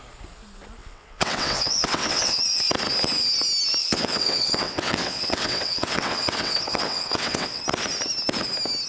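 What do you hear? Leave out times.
Street Fireworks 'Mayhem' 25-shot, 20 mm firework battery: a faint fuse burn.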